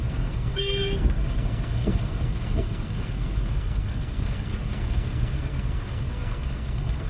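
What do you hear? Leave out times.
Steady low rumble of a car driving on a rain-wet road.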